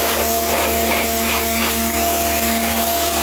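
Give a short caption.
Pressure washer running with a steady motor whine and hum under the hiss of its spray on concrete.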